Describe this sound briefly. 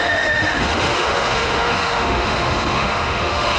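Airbus A300-600ST Beluga's GE CF6-80C2 turbofans running in reverse thrust on the landing roll on a wet runway: a steady jet noise with whining tones that slowly fall in pitch.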